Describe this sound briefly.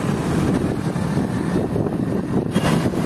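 Motorcycle riding noise: wind rushing and buffeting over the microphone, with the bike's engine running underneath.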